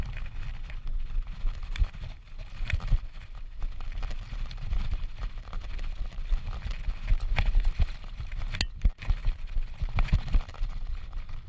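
Mountain bike rolling fast over a grassy and dirt trail: a constant low rumble with irregular clicks and knocks as the bike rattles over bumps, a sharper knock about eight and a half seconds in.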